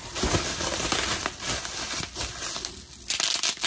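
Plastic bubble wrap pulled out of a cardboard box and crumpled in the hands, crinkling steadily, then louder crackling near the end.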